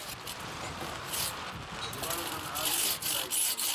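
Hand saw cutting through a wooden timber in repeated rasping strokes, the strokes coming faster in the second half.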